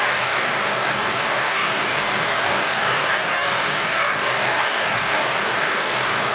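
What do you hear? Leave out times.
Steady rush of blowing air with a faint, even whine, unchanging throughout.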